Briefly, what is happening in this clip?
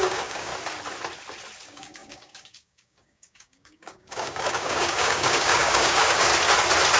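Spin-art fling machine spinning a large 36 by 48 inch paint-covered panel, giving a loud, noisy whir.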